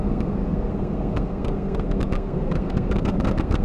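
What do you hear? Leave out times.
Moving bus heard from inside the cabin: a steady low engine hum and road rumble.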